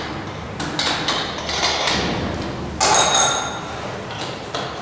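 Glass beakers clinking and knocking as they are handled on a lab bench, with a sharp ringing clink of glass on glass about two and a half seconds in and another just after.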